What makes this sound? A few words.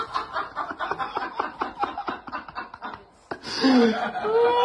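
laughter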